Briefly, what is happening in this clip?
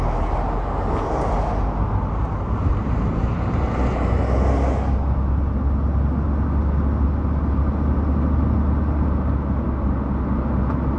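Car travelling on a highway: steady road and engine noise.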